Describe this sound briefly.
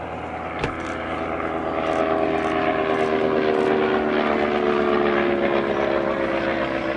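Sopwith Triplane's Clerget 9B nine-cylinder rotary engine running in flight as the aircraft passes overhead.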